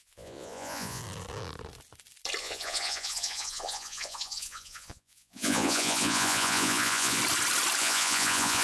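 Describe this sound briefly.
Rushing, gurgling water in three parts.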